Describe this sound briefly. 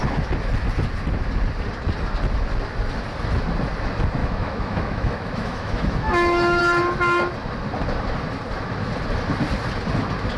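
Passenger train running at speed, heard from a coach window: a steady rushing rumble with the clatter of wheels on the track.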